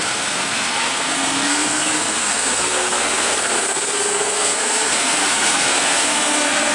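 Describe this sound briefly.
Diesel engines of heavy trucks pulling across a railway level crossing, over steady traffic noise.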